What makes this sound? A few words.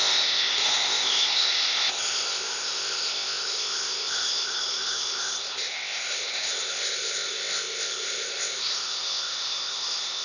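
angle grinder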